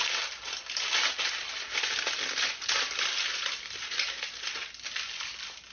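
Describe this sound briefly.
Aluminium foil crinkling and crunching as it is squeezed and folded by hand.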